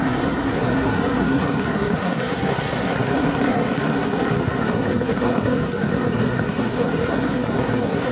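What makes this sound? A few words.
outboard motor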